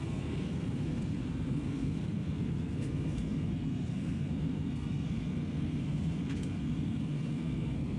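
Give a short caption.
Steady in-flight cabin noise of an Airbus A320-232 airliner: the low, even rumble of airflow and engines, with a faint high steady tone over it.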